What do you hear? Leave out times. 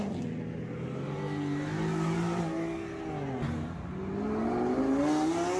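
Performance car engines accelerating hard past, each run rising steeply in pitch and dropping sharply at the upshifts, several times over.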